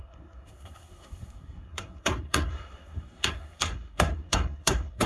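Hammer nailing a timber capping strip onto the corner join of a wooden shed: about ten sharp blows starting about one and a half seconds in, three quick ones, a short pause, then six or seven more at a steady pace.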